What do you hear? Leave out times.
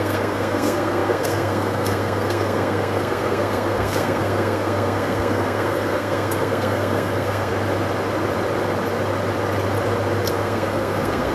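A steady mechanical hum with a low drone and an even hiss, unchanging throughout.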